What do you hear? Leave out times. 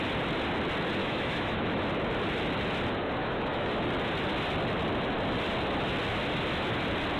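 Electric ducted fan of an RC airplane and the rush of air over it, heard through the onboard camera's microphone.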